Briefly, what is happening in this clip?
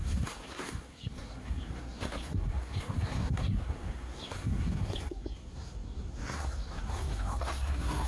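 Footsteps through tall grass and undergrowth, an irregular run of soft thuds with stems and leaves brushing.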